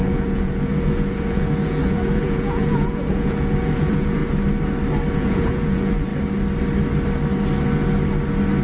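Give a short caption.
Cabin noise in a Boeing 787-8 taxiing, its Rolls-Royce Trent 1000 engines at low power: a steady hum with a few steady tones over it, unchanging throughout.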